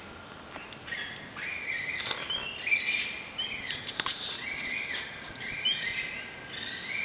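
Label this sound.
animal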